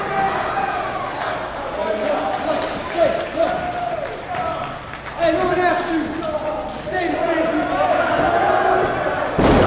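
Voices calling out across an arena hall over a few thuds on a wrestling ring, ending with a heavy slam of a body landing on the ring mat from a suplex.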